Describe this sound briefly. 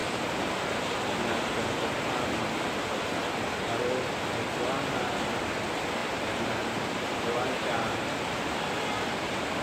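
Heavy rain falling hard: a steady, even hiss of downpour.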